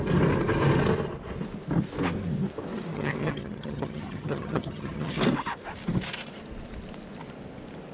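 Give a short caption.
A canoe launched from a gravel shore.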